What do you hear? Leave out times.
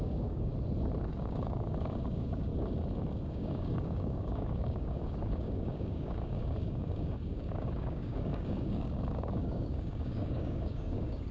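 Wind buffeting and road rumble on the microphone of a handlebar-mounted action camera on a moving bicycle: a steady, heavy low rush with a few sharp knocks from bumps in the road.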